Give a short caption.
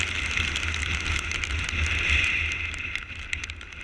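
Motorcycle riding on a rain-soaked road.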